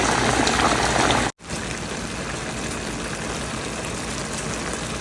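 Pot of beans at a rolling boil, bubbling; after a short break about one and a half seconds in, a quieter, steady simmering of a beef, potato and cabbage stew in a frying pan.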